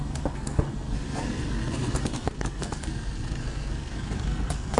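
Paintball markers firing: scattered sharp pops at irregular intervals, a few close together near the end, over a steady low rumble.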